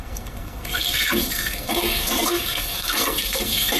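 Water hissing through the just-opened filling valve into an ECA Calora Premix combi boiler, starting about a second in with uneven gurgles, as the heating circuit refills after its pressure dropped below 0.9 bar (the F47 low-water error).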